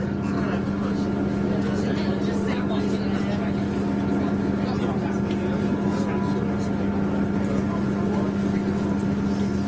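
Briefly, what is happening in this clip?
Interior of a diesel passenger train running along the line: a steady engine drone with several hum tones over wheel and rail noise.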